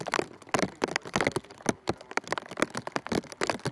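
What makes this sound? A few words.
clicks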